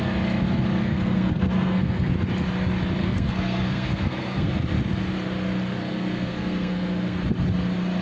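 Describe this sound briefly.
A motor running steadily with a low, rough droning hum that holds level throughout.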